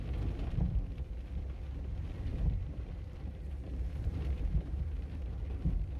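Steady low rumble of a vehicle driving, with road and wind noise.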